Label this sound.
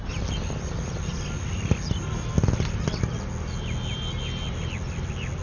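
water trickle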